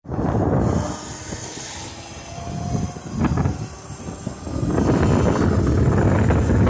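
Wind buffeting the microphone and road rumble while riding a 96 V brushless electric motorcycle conversion. The noise eases in the middle, where a faint motor whine comes through, and swells again from about five seconds in.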